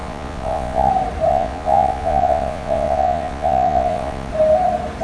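White-winged dove cooing: a run of about ten short coos in quick succession, starting about half a second in.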